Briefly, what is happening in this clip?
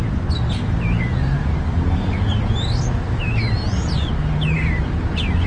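Many small birds chirping and twittering in quick, short calls over a steady low rumble.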